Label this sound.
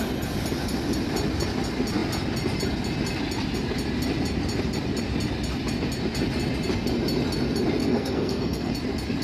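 freight train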